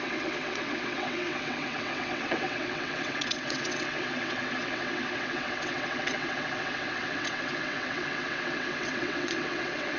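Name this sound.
plastic parts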